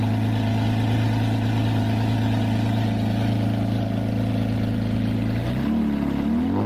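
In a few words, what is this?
car engine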